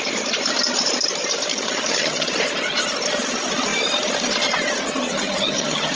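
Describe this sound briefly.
A machine running steadily in the background: an even hum with scattered light clicks and rattles.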